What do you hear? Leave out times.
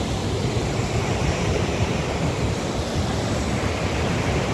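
Steady rushing of a waterfall, water pouring over rock ledges close by.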